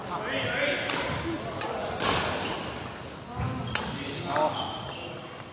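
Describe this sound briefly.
Court shoes squeaking and feet thudding on a wooden sports-hall floor as a badminton player moves quickly around the court, with many short high squeaks throughout.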